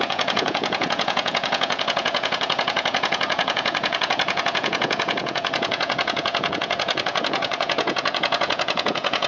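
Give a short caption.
John Deere two-cylinder tractor engine working hard under load while pulling a weight-transfer sled, with a fast, steady pulse of firing strokes.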